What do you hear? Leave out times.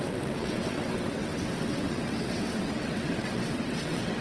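Freight train's cars (autoracks and boxcars) rolling past at a steady speed: a continuous, even noise of steel wheels running on the rails.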